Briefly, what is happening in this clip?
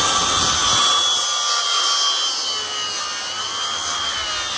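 Ridgid corded circular saw running and cutting through a 2x6 wood board, a steady high whine with the rasp of the blade in the wood.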